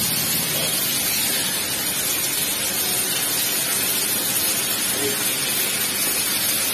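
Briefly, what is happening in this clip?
Marinated tandoori chicken pieces sizzling steadily in hot oil in a small frying pan.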